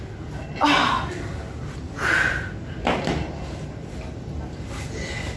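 A dumbbell being taken off a metal dumbbell rack. There is a thump about half a second in, a short breathy noise, then a sharp clank a little over two and a half seconds in as the weight comes off the rack.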